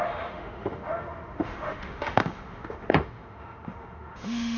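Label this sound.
mobile phone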